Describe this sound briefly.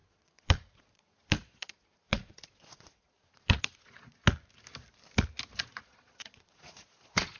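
Small hatchet chopping into a thin standing sapling.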